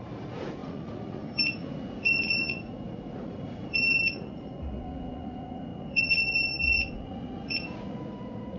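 Handheld hidden-camera and RF bug detector beeping in irregular, high-pitched bursts, about six beeps with one long beep near the end, as it picks up a wireless signal.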